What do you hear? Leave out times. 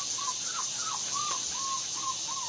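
German Shepherd–Labrador mix puppies whimpering: short whining cries that rise and fall in pitch.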